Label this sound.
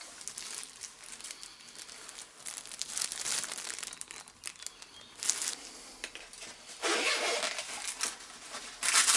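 plastic packaging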